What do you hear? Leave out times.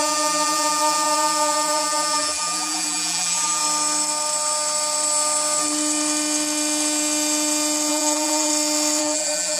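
CNC router spindle at 18,000 rpm driving a single-flute carbide end mill through aluminium plate: a steady high whine over the hiss of the cut.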